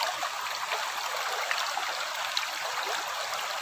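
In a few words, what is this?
stream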